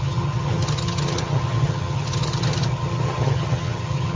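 Honeywell alarm control panel trying to dial out over a disconnected phone line: short runs of rapid ticking about every second and a half over a steady low hum and a faint steady tone.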